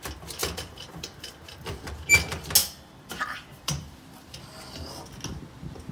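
Stainless steel table frame and perforated shelf parts clattering and knocking as they are handled and fitted together, with two sharper metal clacks in the middle, one ringing briefly.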